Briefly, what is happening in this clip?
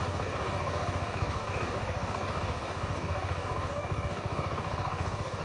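VST Shakti 130 DI power tiller's single-cylinder diesel engine running steadily under load while its rotary tiller works the soil.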